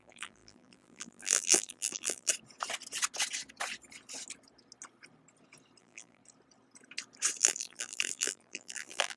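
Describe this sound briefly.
Close-miked eating of Doll satay beef instant bowl noodles.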